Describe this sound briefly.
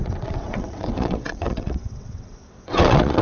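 Yikong YK4083 1/8-scale electric RC crawler driving over loose beach pebbles: its motor and drivetrain running while the pebbles crunch and clatter under its tyres.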